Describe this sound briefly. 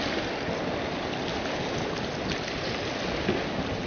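Wind buffeting the microphone, a steady rumbling noise, with open water beneath it.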